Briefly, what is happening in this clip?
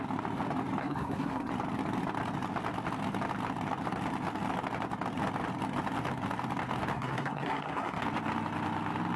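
Supercharged nitro-burning dragster engine running at a loud, steady idle.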